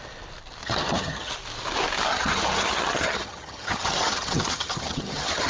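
Plastic stretch wrap being pulled and peeled off a boxed heat press, crinkling and crackling in uneven bursts, loudest in the middle and near the end.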